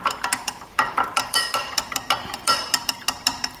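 Metal teaspoon clinking against the inside of a drinking glass as Milo powder is stirred briskly into water: rapid, uneven clinks, a few louder ones ringing briefly.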